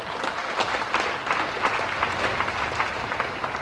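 Theatre audience applauding, many people clapping at once.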